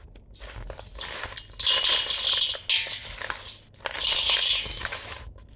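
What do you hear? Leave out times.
A block of dry sand cement crunching as hands squeeze and crumble it into a stainless steel bowl.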